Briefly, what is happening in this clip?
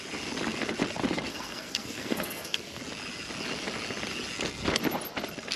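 Mountain bike descending a rough dirt trail: tyres rolling over the ground with constant rattle and clatter from the bike, and sharper knocks over bumps several times.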